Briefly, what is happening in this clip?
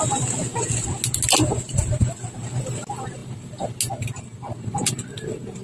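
Hard plastic model-kit parts clicking and snapping as they are handled and pressed onto the figure.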